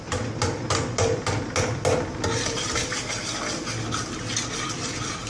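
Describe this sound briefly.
Metal spoon stirring in a stainless steel pot, scraping and clinking against its sides and bottom many times over.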